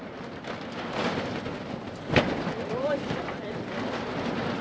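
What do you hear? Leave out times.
Dry firewood branches rustling and clattering as they are pulled from a car boot, carried and stacked.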